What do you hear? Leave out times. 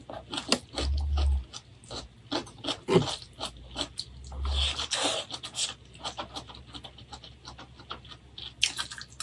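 Close-miked eating: a person chewing a mouthful of spicy mustard greens, rice and fried fish, with many quick wet clicks and crunches.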